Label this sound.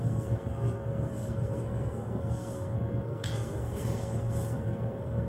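room hum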